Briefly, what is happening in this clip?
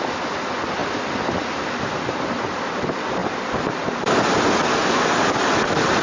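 Steady rush of wind buffeting the microphone over the churning wake of a fast jet-boat ferry under way.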